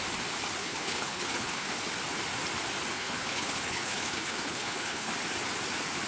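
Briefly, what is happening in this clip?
River water rushing steadily.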